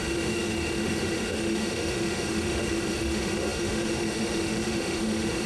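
Steady hiss and rush of steam from narrow-gauge steam locomotives standing in steam, with a few faint steady hums running through it.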